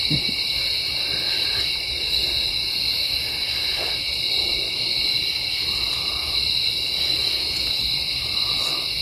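Steady, high-pitched chorus of night insects such as crickets, trilling on without a break.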